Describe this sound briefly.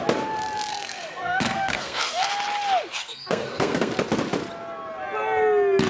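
Consumer firework barrage cake firing a rapid series of sharp bangs as its shots launch and burst, with a crackling haze between the reports.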